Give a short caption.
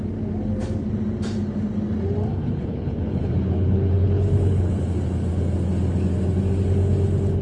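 A Scania DC9-16-230 five-cylinder diesel engine running in a Scania K230UB bus, with its ZF 6HP504C automatic gearbox, heard from on board.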